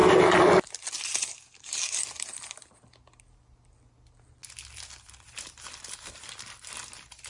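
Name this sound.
immersion blender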